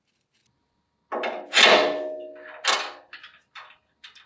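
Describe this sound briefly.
Steel nuts, washers and threaded rod clinking and clanking as they are handled.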